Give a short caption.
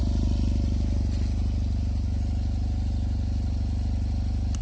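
Yamaha T-max 500 scooter's parallel-twin engine idling steadily through an aftermarket exhaust silencer.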